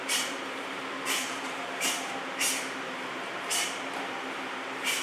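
Karate strike set being performed: six short, sharp hisses at uneven intervals, one with each strike, over a steady low room hum.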